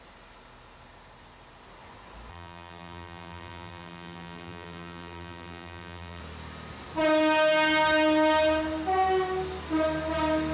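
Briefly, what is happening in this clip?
A Class 166 diesel multiple unit pulls away.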